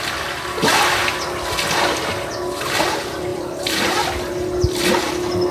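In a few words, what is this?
water splash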